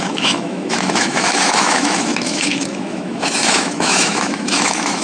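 Dried banana peels and dry leaves rustling and crackling as a hand scoops them up and drops them into a pot of compost scraps. The rustling is irregular, with no steady rhythm.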